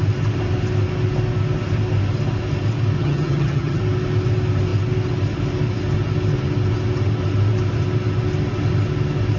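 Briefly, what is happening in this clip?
John Deere tractor heard from inside its cab, its engine running steadily under load while pulling a baler through straw, a constant low drone with a steady hum over it.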